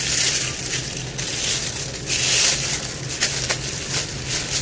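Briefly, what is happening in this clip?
Thin plastic shopping bag rustling and crinkling on and off as it is opened and handled, over a steady low hum.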